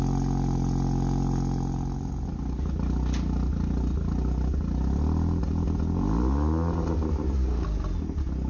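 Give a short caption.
Mazda RX-7's twin-rotor rotary engine idling steadily just after a cold start.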